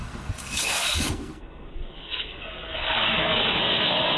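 Tear strip of a paper clue envelope being ripped open: a short rip about half a second in, then a long steady tearing from about three seconds in.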